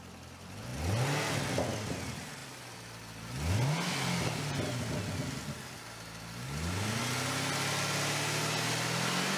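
A 2013 Chevrolet Corvette's 6.2-litre LS3 V8 idling, then revved three times: two quick blips about a second in and near four seconds, then a longer rev held for about three seconds that drops back toward idle near the end.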